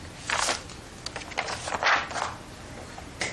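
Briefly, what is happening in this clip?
Photo prints being handled and looked through: about eight short rustles and taps scattered through.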